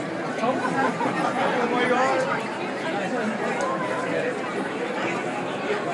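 Crowd chatter: many people talking over one another at once, no single voice clear.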